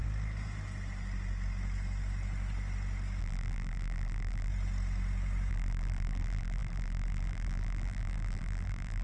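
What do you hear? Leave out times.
1954 Ferguson TEF20's four-cylinder diesel engine running steadily under load, pulling a single-furrow plough through the soil.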